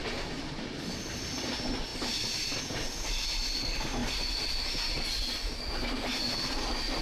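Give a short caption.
Hemkunt Express passenger train running, its wheels clacking over the rail joints.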